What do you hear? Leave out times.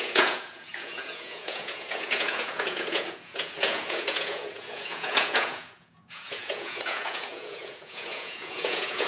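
Remote-controlled LEGO Technic Volvo wheel loader (set 42030) running on its electric motors, with plastic LEGO parts clattering and scraping. The sound cuts out sharply a few times and starts again.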